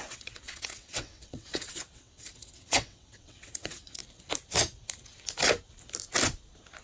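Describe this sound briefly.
Glossy slime being mixed and worked by hand, giving irregular sticky pops, clicks and crackles.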